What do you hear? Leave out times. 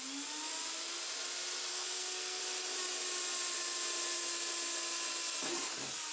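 Corded electric drill with a small bit spinning up and running steadily as it bores a pilot hole through a vehicle's sheet-metal fender.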